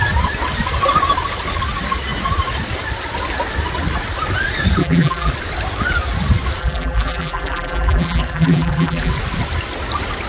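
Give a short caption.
Electric RC rock crawler's motor and drivetrain whining.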